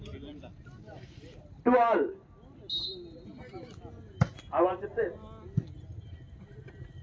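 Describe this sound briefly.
Volleyball being played outdoors.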